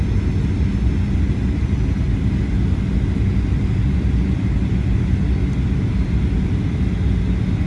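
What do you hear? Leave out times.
Steady cabin noise inside a Boeing 737-800: its CFM56-7B engines and the airflow giving a constant low rumble, with a faint steady whine above it.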